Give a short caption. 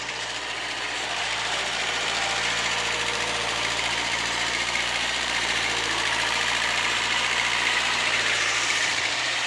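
Mini tractor engine running as it pulls a trailer loaded with bricks, with a steady low hum under a broad mechanical noise.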